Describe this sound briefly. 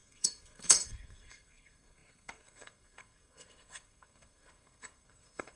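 Small clicks, taps and scratches of fingers and a thin metal tool pushing servo wires down into a servo bay in a carbon-fibre wing.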